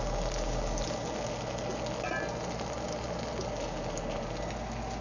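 Breaded chicken cutlets sizzling steadily and quietly in hot grapeseed oil in an enamelled cast-iron skillet, the sizzle picking up as a second cutlet is laid into the oil at the start. A faint click about two seconds in.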